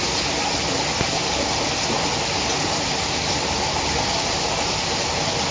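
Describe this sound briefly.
Steady rush of running water in a fish pond.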